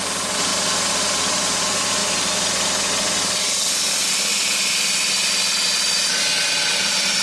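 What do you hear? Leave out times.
Belt grinder running, its abrasive belt grinding the edge of a steel fire axe head to sharpen it: a steady motor hum under a dense, hissing grind.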